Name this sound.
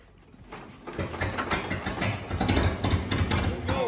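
truck engine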